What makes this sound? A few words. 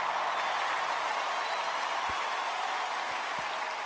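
audience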